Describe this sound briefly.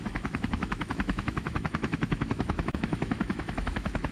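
DJI Phantom quadcopter's motors and propellers buzzing steadily in flight, a fast, even pulsing.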